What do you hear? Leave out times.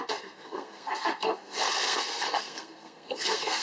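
Crinkly rustling of a wrapped gift being handled, in irregular bursts.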